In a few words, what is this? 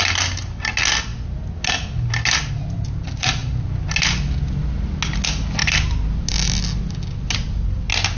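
toy handling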